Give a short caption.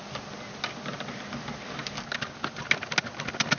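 Hard 3D-printed plastic suspension parts clicking and knocking together as they are handled and fitted by hand.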